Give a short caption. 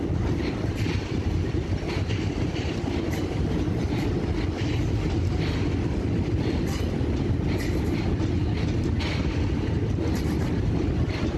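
Southeastern electric train crossing a riveted steel truss railway bridge: a steady low rumble with frequent clicks of the wheels over the rail joints.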